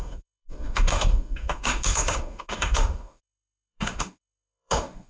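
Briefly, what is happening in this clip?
Typing on a computer keyboard: several bursts of rapid key clicks with short pauses between them.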